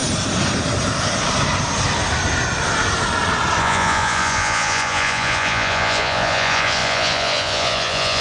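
Miniature gas-turbine engines of a large-scale RC model jet whining as the jet taxis on grass, the whine sagging in pitch midway.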